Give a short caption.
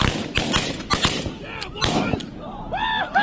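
Snow goose calls from a circling flock.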